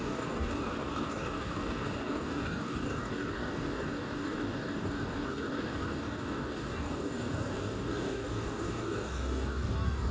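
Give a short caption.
Orion VII Next Gen diesel-electric hybrid city bus running as it pulls away through traffic.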